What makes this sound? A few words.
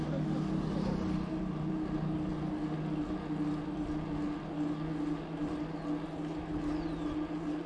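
engine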